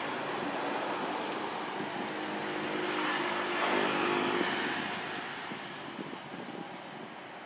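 Engine noise of a passing motor vehicle: a steady rushing hum that swells to a peak about three and a half seconds in, then fades.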